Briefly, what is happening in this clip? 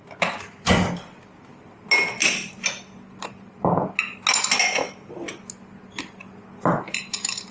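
Cups, saucers and spoons clinking and clattering in irregular bursts behind a coffee-shop counter, over a steady low hum.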